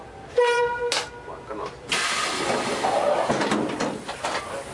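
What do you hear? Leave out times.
Dm7 railcar's horn sounding two short notes.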